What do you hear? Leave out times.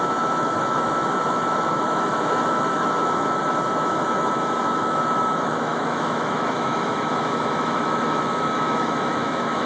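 Helicopter in flight heard from inside the cabin: a steady drone of engine and rotor noise with a steady high whine running through it.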